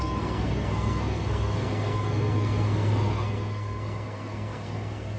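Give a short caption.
A steady low machine hum.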